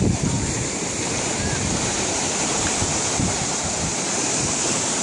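Ocean surf washing and breaking in the shallows, a steady rushing of water.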